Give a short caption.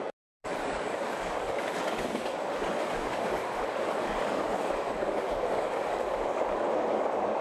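A passenger train running along the track, heard from on board: a steady rush and rumble of wheels on rails with a clickety-clack.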